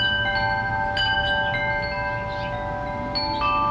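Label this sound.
wind chime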